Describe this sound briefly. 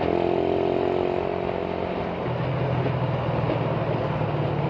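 Motorcycle engine heard from on board while riding, its note stepping up and down with the throttle, over wind and road noise on the microphone.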